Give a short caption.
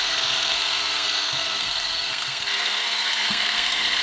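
Electric hand mixer running steadily, its wire beaters whipping heavy cream and sugar in a glass bowl toward soft peaks.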